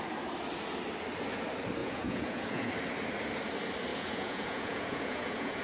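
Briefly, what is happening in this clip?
Steady rush of a small waterfall pouring into its plunge pool, an even hiss of falling water.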